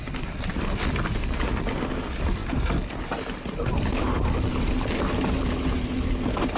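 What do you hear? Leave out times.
A 2021 Giant Reign 29 2 full-suspension mountain bike rolling down rocky singletrack: tyre noise on dirt and rock, with many scattered clicks and rattles from the bike.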